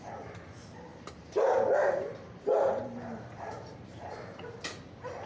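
Dogs barking in a shelter kennel block: a burst of loud barks between about one and a half and three seconds in, over fainter barking throughout.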